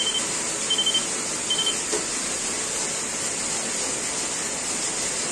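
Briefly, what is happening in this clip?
Steady hissing machine-room noise from the knitting machine and factory.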